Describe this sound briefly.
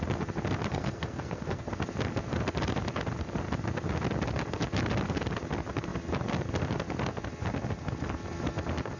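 A small speedboat's engine running steadily at cruising speed.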